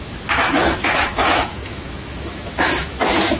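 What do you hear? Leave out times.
A cat pawing and pushing a rolled-up cardboard roll across a wooden floor.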